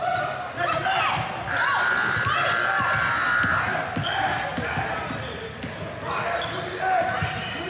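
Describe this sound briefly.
A basketball game echoing in a large gym: the ball dribbling and bouncing on the hardwood court, with players and spectators calling out. A few short high squeaks or tones stand out now and then.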